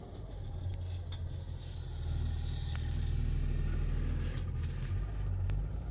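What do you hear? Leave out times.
Diesel engine of a Peterbilt 337 medium-duty truck, heard from inside the cab, running at low revs as the truck pulls away.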